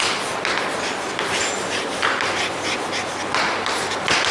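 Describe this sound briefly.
Chalk writing on a chalkboard: irregular sharp taps and short scratches as the letters go down.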